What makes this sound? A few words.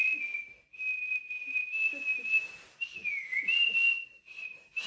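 whistling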